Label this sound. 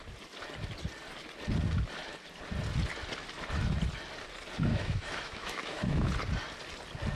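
breathing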